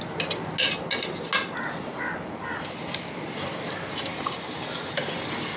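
Wooden spatula stirring rice and water in a metal pressure cooker pot, with three sharp knocks of the utensils against the pot about a second and a half to one and a half seconds in, and a few fainter ticks later.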